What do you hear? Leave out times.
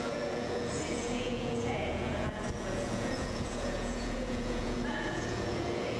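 A Transport for Wales Class 197 diesel multiple unit running into the platform.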